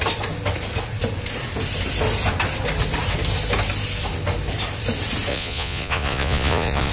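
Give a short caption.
Automatic rapid test kit assembly machine running.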